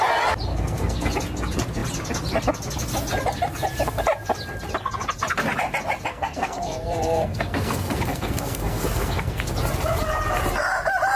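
Backyard chickens clucking, with a rooster crowing twice, around the middle and again near the end, over a low rumble in the first half.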